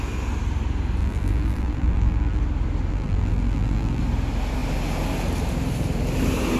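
Wind rumbling on the microphone, with the steady noise of road traffic underneath.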